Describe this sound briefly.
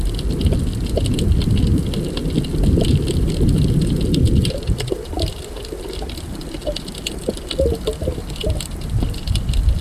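Underwater recording through a camera housing.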